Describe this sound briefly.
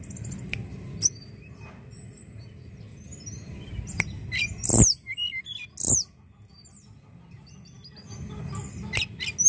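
Hill blue flycatcher (tledekan gunung) singing.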